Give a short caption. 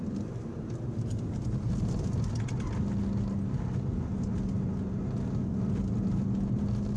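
Volkswagen Golf 7 GTD's 2.0-litre four-cylinder turbodiesel heard from inside the cabin under hard driving.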